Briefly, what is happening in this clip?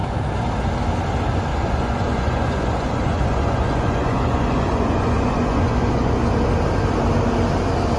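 New Holland CR8.90 combine harvesting wheat with its MacDon draper header.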